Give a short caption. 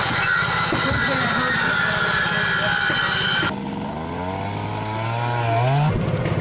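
A small engine running with a steady pulsing drone.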